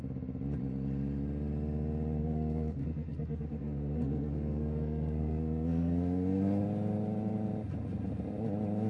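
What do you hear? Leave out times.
2023 Kawasaki Ninja ZX-4RR's 399 cc inline-four running through an SC-Project exhaust. It pulls up through the revs and eases off several times.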